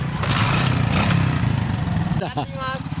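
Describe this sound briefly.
Twin-shock trials motorcycle engines revving up and down in short bursts as they climb a steep dirt section.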